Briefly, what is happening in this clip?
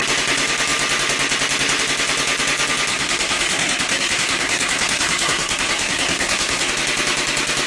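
Vacuum tube Tesla coil running in staccato mode, its sparks from the topload snapping in a rapid, even train of sharp cracks.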